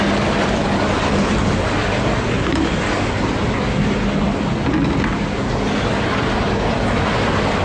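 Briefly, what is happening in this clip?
Platinum Spas hot tub's massage pumps running, the jets churning the water with a steady rushing and a steady low hum as they mix in freshly added chlorine.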